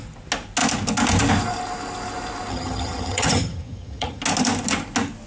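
Technics RS-TR252 cassette deck's transport mechanism clicking and clunking as its buttons are pressed: the tape stops with a click, a cluster of mechanical clunks follows, and the reels whir steadily for about two seconds while the tape winds. A single click comes about three and a half seconds in, then another run of clunks as the deck switches into forward playback.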